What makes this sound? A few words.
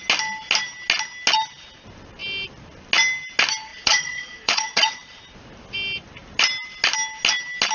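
gunshots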